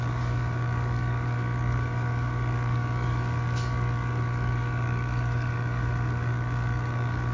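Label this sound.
aquarium pump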